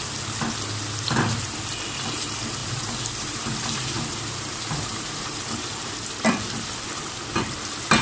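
Tomato-onion masala sizzling in a pot as a wooden spatula stirs it. Now and then the spatula knocks against the pot, a few times near the end.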